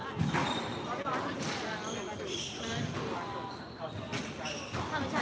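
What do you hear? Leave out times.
Squash rally: the ball cracks off rackets and the court walls again and again, and shoes squeak on the wooden floor, with voices chattering in the background.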